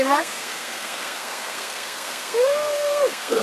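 A woman's short hummed "mmm" of enjoyment while tasting food, rising, held for about half a second and falling away, about two and a half seconds in, over a steady background hiss. A few words at the start and end.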